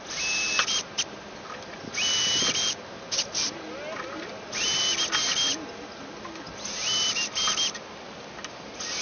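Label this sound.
cordless drill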